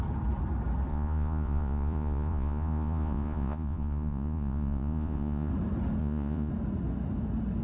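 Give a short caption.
Cabin noise over the wing of a Boeing 737-8 MAX landing: the steady roar of its CFM LEAP-1B engines and airflow.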